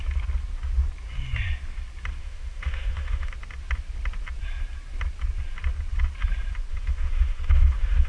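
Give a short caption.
Mountain bike ridden over a dirt trail: a steady low rumble of wind and ground on the bike-mounted camera, with constant irregular clicks and rattles from the bike over the bumps.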